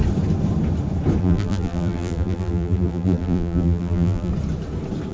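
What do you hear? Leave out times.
Running noise heard inside the passenger cabin of a JR Hokkaido 789 series 1000 electric train: a steady low rumble from wheels and track, with a few faint clicks, as the train comes in to its station stop.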